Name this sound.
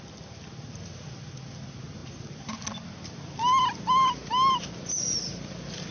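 macaque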